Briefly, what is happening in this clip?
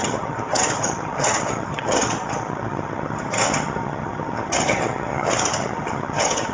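Screwdriver driving a fan screw through the steel top panel of a PC case into a plastic case fan, with a short scratchy click at each turn.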